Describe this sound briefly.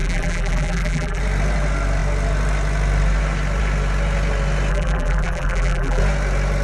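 Small Komatsu bulldozer's diesel engine running steadily, heavy in the low end.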